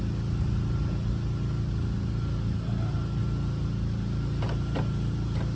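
Steady low mechanical hum of a running motor, made of several even tones, with a couple of brief clicks near the end.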